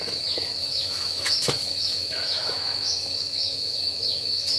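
Crickets chirping steadily in the background, with a faint click and then a single light knock about one and a half seconds in.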